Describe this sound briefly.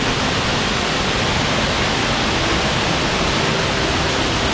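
Waterfall water rushing in a loud, steady roar.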